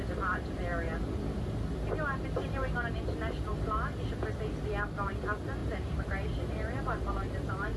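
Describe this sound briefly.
Steady low drone of a Dash 8 Q300's turboprop engines and propellers heard inside the cabin while taxiing after landing, with a flight attendant's arrival announcement over the cabin PA running through it.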